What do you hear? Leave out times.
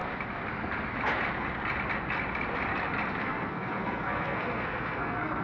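Supermarket ambience: indistinct voices of other shoppers over a steady background noise, with scattered clicks and rattles.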